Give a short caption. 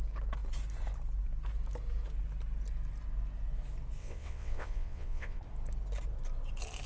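Close-miked chewing of fried rice and chicken.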